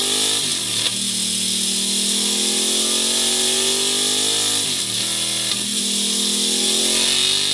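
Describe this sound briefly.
Ducati Monster 1200's L-twin engine revving through a MIVV MK3 slip-on exhaust: a few throttle blips.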